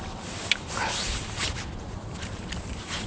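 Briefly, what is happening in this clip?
A baitcasting rod and reel being worked while ripping a rubber bait: the reel is cranked and the rod handled, giving irregular clicks, knocks and rustles over a steady low hum.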